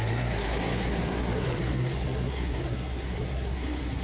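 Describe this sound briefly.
A motor vehicle's engine running with a steady low hum, in street traffic noise.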